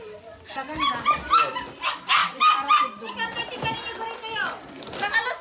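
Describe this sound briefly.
Puppies yapping and whining, eager for food, under a woman's talk.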